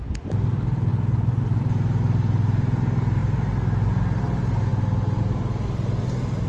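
A motor vehicle's engine running steadily close by, a low even pulsing that starts suddenly about half a second in and cuts off at the end.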